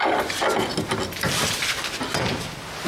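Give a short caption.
Irregular metallic knocks and clicks as a CV drive shaft is handled and fitted into place.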